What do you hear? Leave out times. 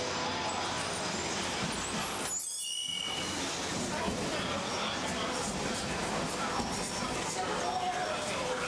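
Berlin U-Bahn train pulling into the station, its wheels and motors running loudly on the rails.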